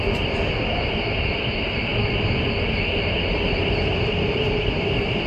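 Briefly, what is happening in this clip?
Steady factory machinery noise.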